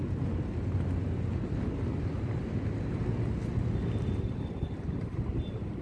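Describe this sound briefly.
Wind buffeting the microphone over the steady rumble of Oxelo MF500 inline skate wheels rolling on asphalt.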